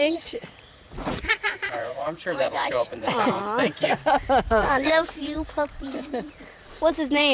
Firetower, Ouabache State Park, Bluffton, IN, USA - Climbing the fire tower and petting a dog (sound recording by Tyler Boggs)
Sound recording by Tyler Boggs. Climbing up the fire tower at Ouabache State Park, Bluffton, IN. Recorded at an Arts in the Parks Soundscape workshop at Ouabache State Park, Bluffton, IN. Sponsored by the Indiana Arts Commission and the Indiana Department of Natural Resources.